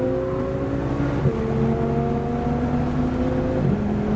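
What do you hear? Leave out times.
Lamborghini Huracán Performante's 5.2-litre V10 on its standard exhaust, pulling under light throttle.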